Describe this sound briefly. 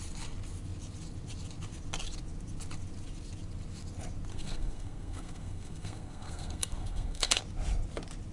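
1990 Upper Deck baseball cards being flipped through by hand: light scratchy slides and flicks of card stock against the stack.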